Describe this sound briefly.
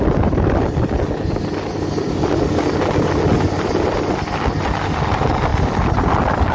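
Motorboat under way, its engine running steadily beneath heavy wind buffeting on the microphone.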